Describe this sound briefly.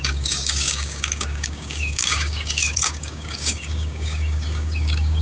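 Hands digging into loose garden soil to plant pepper seedlings.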